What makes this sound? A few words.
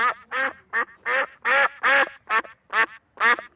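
goose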